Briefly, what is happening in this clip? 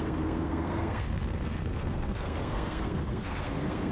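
KTM 250 Adventure's single-cylinder engine under way, its pitch rising and falling as the throttle is opened and closed through the gears, over a constant rushing noise.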